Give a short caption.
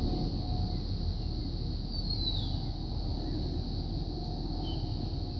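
Outdoor ambience.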